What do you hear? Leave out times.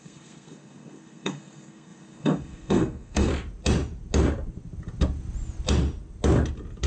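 Hammer blows on a 24 mm socket, driving a steel bearing cup into an aluminium engine side cover until it sits flush.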